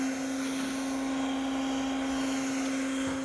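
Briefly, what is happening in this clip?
Table-mounted router running at full speed with a steady high whine, its Wood River 45-degree lock miter bit cutting the profile into the edge of a poplar board as it is pushed along the fence.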